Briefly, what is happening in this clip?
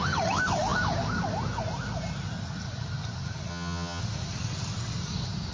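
A siren in the distance.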